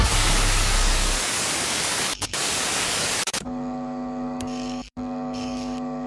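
Television static hiss with two brief dropouts about two and a half seconds in. The hiss then gives way to a steady electrical buzz that breaks off for a moment about five seconds in.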